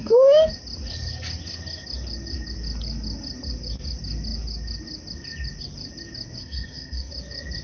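A cricket chirping steadily: a high, rapid, evenly spaced pulse that keeps on without a break.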